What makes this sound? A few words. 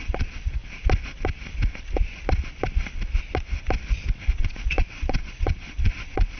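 footsteps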